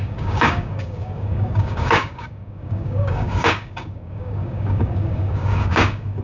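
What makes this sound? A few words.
knife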